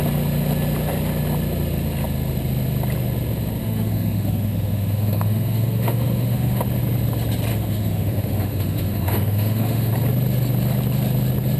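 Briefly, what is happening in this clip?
ATV engine running close up as the machine rides a rough trail, its pitch falling and rising several times as the throttle eases and opens again, with a few light knocks from the machine over bumps.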